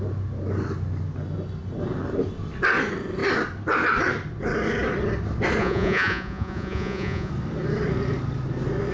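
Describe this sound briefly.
Two small dogs fighting.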